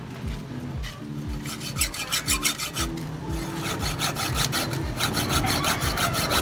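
Hacksaw cutting through a short black tube with quick, even back-and-forth strokes that stop abruptly near the end.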